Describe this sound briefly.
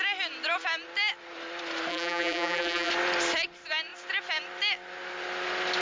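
Rally car engine pulling hard through the gears on a snowy stage.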